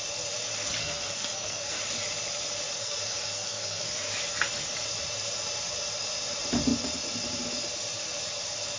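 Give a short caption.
Tap water running steadily into a foam-filled stainless sink while soapy sponges are squeezed and rinsed under the stream, with a few small squishy clicks.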